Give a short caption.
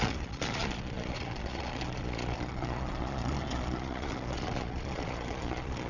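Metal wire shopping cart rolling across parking-lot asphalt.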